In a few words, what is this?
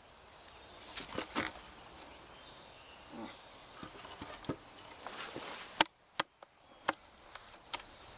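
axe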